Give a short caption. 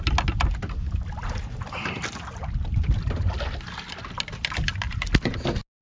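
A metal spoon clinking rapidly against ceramic coffee mugs as the coffee is stirred, over a steady low rumble of wind and water.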